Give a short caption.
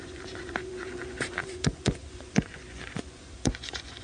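Stylus tapping on a tablet screen during handwriting.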